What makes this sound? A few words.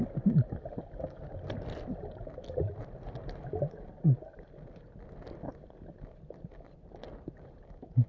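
water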